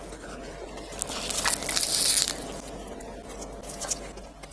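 Close-up bites and chewing of an onigiri rice ball wrapped in nori seaweed, with a crackly crunch from about a second in to two and a half seconds in and a few small clicks later.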